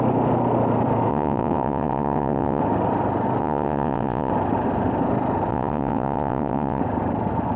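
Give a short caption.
Off-road motorcycle engine running continuously while riding a dirt forest trail, mixed with rushing wind noise on the microphone.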